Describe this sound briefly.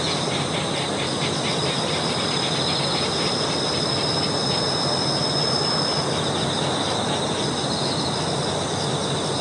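Crickets and other insects chirping in a steady chorus.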